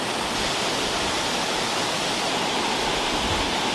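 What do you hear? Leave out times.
Rushing mountain stream pouring over boulders and small cascades: a steady, unbroken rush of white water.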